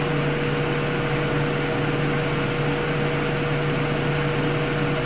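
Laminar flow hood blower running with a steady hum and airflow hiss.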